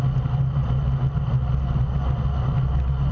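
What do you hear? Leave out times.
Steady wind and road rumble picked up by a camera mounted on a road bike riding at racing speed in a bunch, a constant low drone.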